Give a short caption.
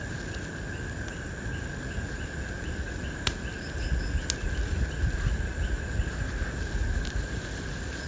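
Forest insects, crickets among them, trilling steadily at two pitches, one high and one very high.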